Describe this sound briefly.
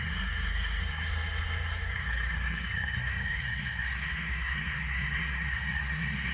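Motorcycle engine running steadily at road speed, recorded from a camera mounted on the bike, with road and wind noise.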